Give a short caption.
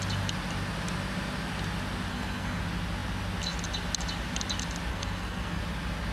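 The truck's 454 cubic-inch V8 idling steadily at a standstill, with four brief spells of faint, fast high ticking.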